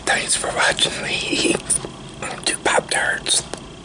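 A man whispering close to the microphone, broken by sharp mouth clicks.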